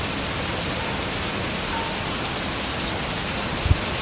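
Steady rain falling, an even hiss with scattered ticks of single drops landing close by. A brief low thump comes near the end.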